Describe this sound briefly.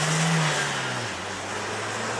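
Car engine revving as the car pulls away.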